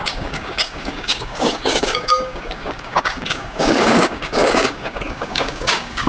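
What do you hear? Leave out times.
Close-miked eating: noodles slurped in several loud bursts.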